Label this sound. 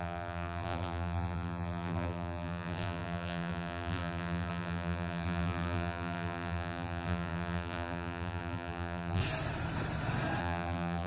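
garbage truck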